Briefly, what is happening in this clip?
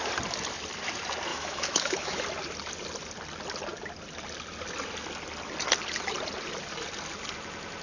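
Shallow water washing and trickling among rocks in slow swells, with a few sharp splashes.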